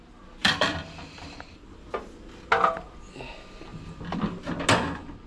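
Metal tractor parts clanking as they are handled and set down: about four separate sharp clanks, each with a short ring.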